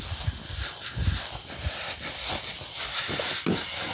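Footsteps of a person walking across grass, soft irregular low thuds, with a sharper knock near the end as they step up through a doorway into a small room. A faint steady high hiss runs underneath.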